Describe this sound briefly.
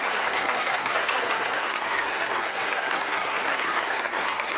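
Studio audience applauding: a long, unbroken round of clapping.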